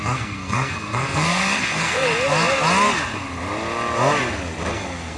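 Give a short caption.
Snowmobile engine revving.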